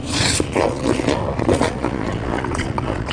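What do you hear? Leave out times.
Close-miked eating of ice cream falooda.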